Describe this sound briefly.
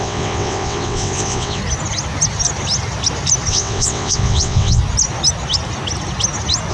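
Small birds calling.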